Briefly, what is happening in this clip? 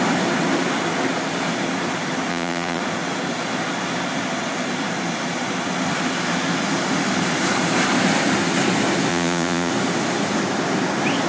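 Heavy ocean surf breaking and washing up a beach.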